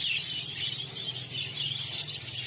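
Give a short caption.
A flock of caged budgerigars chattering and chirping, many short calls overlapping without a break.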